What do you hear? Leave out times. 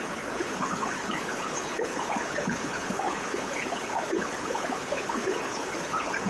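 Mountain stream running over rocks: a steady rush of water with many small splashes and gurgles.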